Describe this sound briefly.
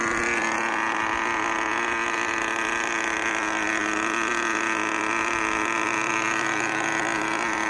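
Two-stroke glow-fuel engine of a radio-controlled model boat with a K&B outboard leg, running at a high, steady pitch.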